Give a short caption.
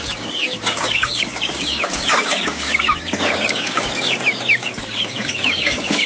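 A flock of young white cockerels crowded in a cage, giving many short, falling squawks and clucks, with wing flapping as birds are grabbed by hand.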